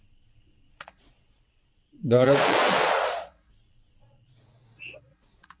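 Video-call audio: a sharp click about a second in, then a brief, loud burst of a voice coming through the call, cut off after about a second, and a few faint clicks near the end.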